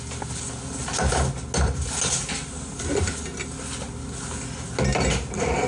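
Plastic takeout food containers clattering as they are handled on a desk: a handful of sharp knocks and rattles, the loudest about a second in and again near the end.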